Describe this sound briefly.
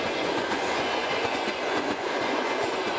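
Train running along the track, loud and steady, its wheels clattering over the rails.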